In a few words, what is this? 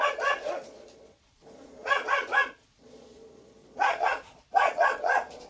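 dog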